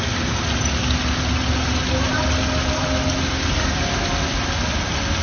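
Steady low rumble with faint distant voices.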